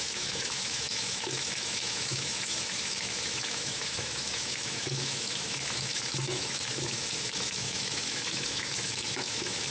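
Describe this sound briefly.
Chillies, onions and curry spices frying in hot oil in a pot: a steady sizzle with frequent small crackles and pops.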